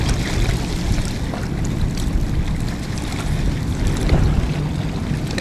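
Strong wind buffeting the microphone in a steady low rumble, with choppy water washing against a stony shore.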